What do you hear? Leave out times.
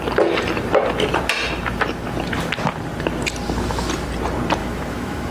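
Close-miked chewing and wet mouth sounds of a person eating spaghetti, with many short, sharp clicks spread irregularly throughout.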